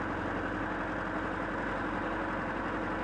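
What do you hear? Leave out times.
Fishing boat's engine running steadily.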